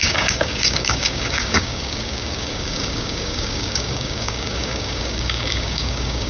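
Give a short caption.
Someone biting into a large piece of karaage (Japanese fried chicken) with crisp batter.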